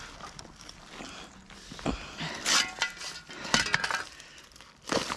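Irregular clinks, knocks and scrapes of hand digging work among rocks and soil. The sharpest knocks come a couple of seconds in, around the middle and about five seconds in.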